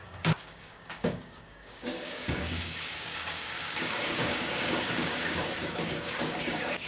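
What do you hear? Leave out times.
Two sharp knocks.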